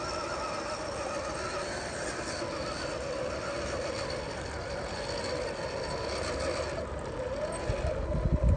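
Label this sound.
RC truck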